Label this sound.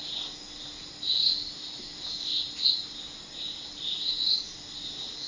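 insect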